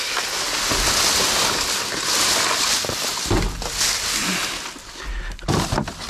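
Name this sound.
glass bottle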